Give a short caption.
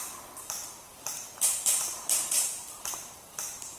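Airsoft guns firing single shots.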